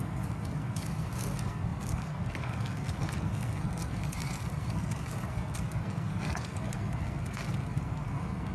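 Crab and miswa noodle soup boiling in a stainless steel pan on a gas stove: a steady low rumble with scattered pops and clicks. A wooden spoon stirs through the pot in the second half.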